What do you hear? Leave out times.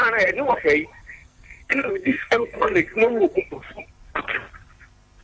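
Speech only: a person talking over a telephone line.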